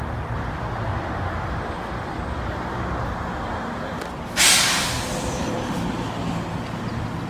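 Steady low outdoor rumble, broken about four and a half seconds in by a sudden loud hiss that fades away over about a second.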